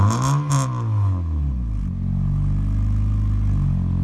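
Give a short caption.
The exhaust of an 8th-gen Honda Civic EX coupe's 1.8-litre four-cylinder, heard close at the tailpipe.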